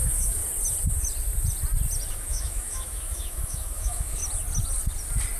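A small bird calling over and over with short, high, falling chirps, about two to three a second. There is a low rumble and a few bumps on the microphone underneath.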